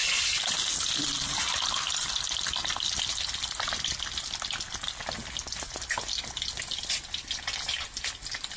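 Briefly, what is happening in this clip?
Peeled boiled eggs frying in hot oil in a steel wok.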